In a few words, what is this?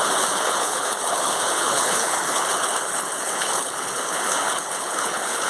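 rain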